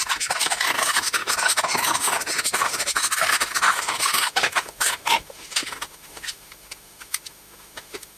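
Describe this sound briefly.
Tin snips cutting sheet aluminium, a continuous crisp crunching and scratching of the blades shearing the metal as a circular opening is rough-cut.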